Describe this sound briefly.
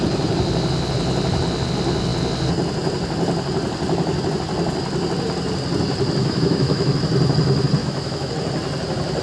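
LG top-loading washing machine's spin tub turning on its freshly replaced gearbox bearing: a steady, very smooth running hum with a thin high whine.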